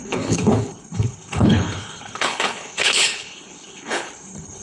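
A string of irregular knocks and metal clanks from tools and a mower blade being handled against a steel mower deck, the loudest a little over one and a half seconds in.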